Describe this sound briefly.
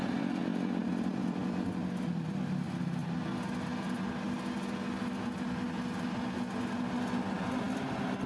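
Hitachi crawler excavator's diesel engine running steadily at working speed while its hydraulic arm lifts steel pipes.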